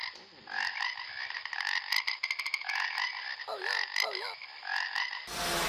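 Frogs croaking: a run of short repeated calls with clicking trills. A loud rushing noise cuts in about five and a half seconds in.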